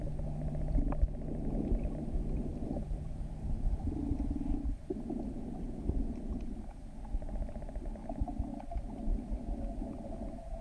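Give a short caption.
Muffled, low rumbling and sloshing of water around a camera held underwater, swelling and fading unevenly.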